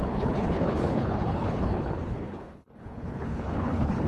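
Steady rumble of jet airliner engines at taxi power. It fades away to a moment of silence a little under three seconds in, then fades back in.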